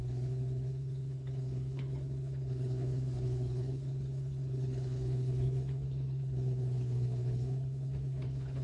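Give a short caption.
Caterpillar 303CR mini excavator's diesel engine running steadily under throttle while the machine is worked, its note shifting slightly as the load changes.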